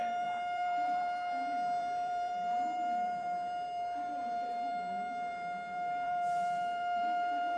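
Train horn sounding one long, unbroken steady note, given as the train gets its departure signal and is about to pull out.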